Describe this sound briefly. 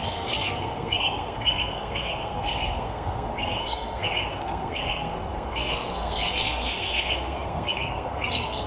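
Outdoor nature ambience.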